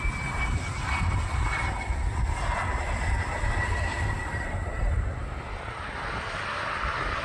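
Jet whine from the Embraer Praetor 500's turbofan engines, falling slowly in pitch over a rushing rumble. About four and a half seconds in it gives way to a steadier rush without the whine, from the Beechcraft B200 Super King Air's turboprop engines.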